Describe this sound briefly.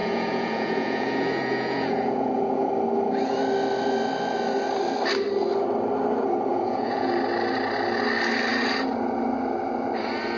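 1:16 RC Panzer IV model tank driving, its electric drive motors and gearboxes whining steadily.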